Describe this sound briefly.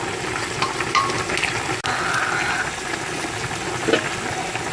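A metal ladle stirring meat in a large aluminium cooking pot, scraping and knocking against the pot's side, over a steady hiss of cooking from the pot.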